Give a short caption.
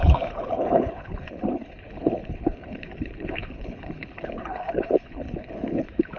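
Muffled underwater water noise picked up by a camera held below the surface while snorkeling: water sloshing and bubbling, with irregular clicks and gurgles.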